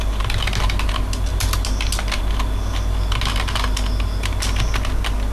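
Typing on a computer keyboard: keystrokes clicking in quick runs with short pauses between, over a steady low hum.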